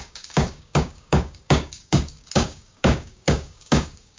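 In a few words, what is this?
hammer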